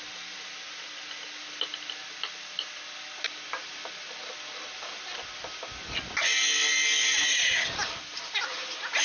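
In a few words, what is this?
sander motor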